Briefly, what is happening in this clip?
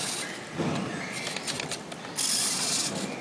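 Small electric gear motor of a Siku Control 1/32 radio-controlled Claas tractor model whirring in short bursts, about half a dozen times, with a rasping gear noise as the model drives on sand.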